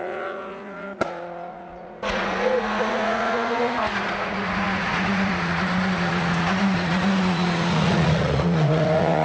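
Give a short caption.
Renault Clio hill-climb race car engine at high revs, climbing in pitch with sharp breaks at each gear change and fading as the car pulls away.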